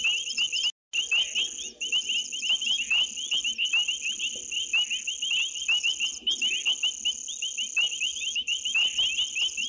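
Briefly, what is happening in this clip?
Night chorus of frogs and insects: many frogs calling in a dense mass of rapid, high-pitched chirps over a steady, higher insect trill, with a faint steady low tone beneath.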